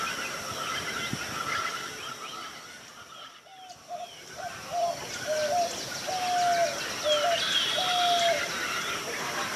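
Wild birds calling in a marsh: small birds chirp throughout over a steady high hiss. From about four seconds in, a bird gives a series of clear low cooing notes, several of them stepping up or down in pitch.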